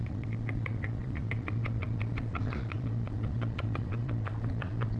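Rapid string of small smacking clicks, about six a second, from a baby spider monkey mouthing and kissing a man's lips, over a steady low hum.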